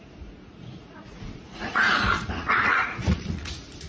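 Dog barking: two loud barks a little under a second apart, about halfway through.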